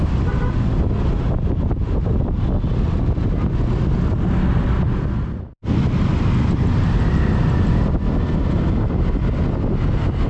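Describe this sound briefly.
Steady riding noise from a motor scooter in city traffic: wind buffeting the action camera's microphone, mixed with the engine and passing traffic.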